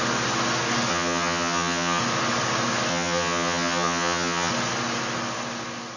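Steady mechanical whir with a faint hum, fading out near the end.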